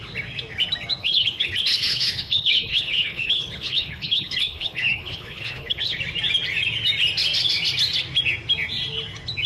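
Two caged red-whiskered bulbuls singing against each other in a dense, unbroken stream of quick, warbling chirped phrases.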